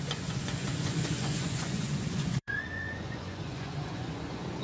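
Street ambience carried by a steady low engine hum, with scattered light clicks. It cuts out suddenly about two and a half seconds in. A quieter background hum follows, with a brief high chirp just after the break.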